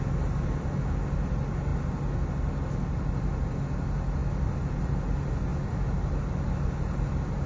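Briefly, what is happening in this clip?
Alsthom (ALS) diesel-electric locomotive with a Caterpillar engine idling, a steady low hum from the engine that holds level throughout.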